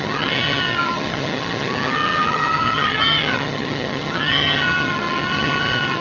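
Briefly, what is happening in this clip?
Cats yowling at each other in a standoff.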